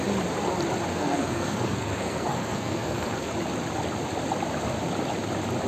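Shallow rocky stream running steadily over stones, a constant rushing of water.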